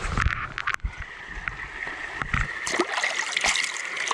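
Fast-running small-stream water with splashing, and a few sharp clicks in the first second.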